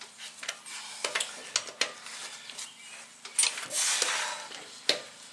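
Long-handled socket wrench tightening a car wheel's lug nuts: scattered sharp metal clicks and clinks, with a short rustling noise about three and a half seconds in.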